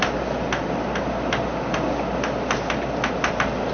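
Chalk writing on a chalkboard: irregular sharp clicks and taps of the chalk against the board, about three or four a second.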